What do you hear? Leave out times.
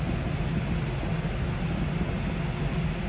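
Steady low rumble and hum of a large car ferry's engines and deck machinery, heard from its upper deck while moored.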